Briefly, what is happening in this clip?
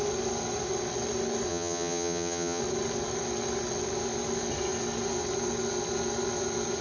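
Stand mixer running steadily, its flat beater turning in a metal bowl as it beats coconut oil with coconut sugar: an even motor hum with a faint high whine.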